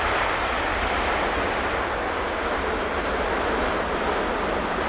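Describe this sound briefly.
Jet noise from a landing Boeing 777-300ER's twin GE90-115B turbofans.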